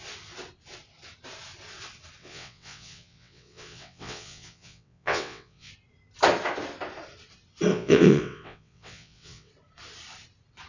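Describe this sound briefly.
Paper towel torn from a roll and rustled while wet hands are dried.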